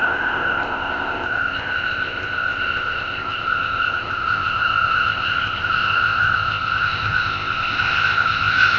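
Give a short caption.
The eight TF33 turbofan engines of a B-52H Stratofortress as it lands and rolls out: a steady jet whine slowly falling in pitch.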